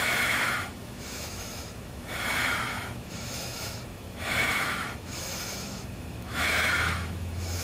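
A woman breathing out hard four times, about once every two seconds, in time with a set of small abdominal crunches.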